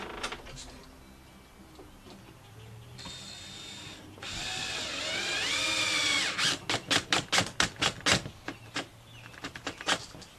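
Cordless drill driving screws into a plywood wall. A short whir at the start, then a longer run about halfway through whose motor pitch rises and falls under load, then a quick string of short bursts near the end as the screw is driven home.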